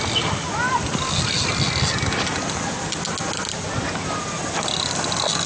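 A spinning fishing reel gives a quick run of about half a dozen sharp clicks about three seconds in. Under it is quiet riverside background with a few faint chirps early on.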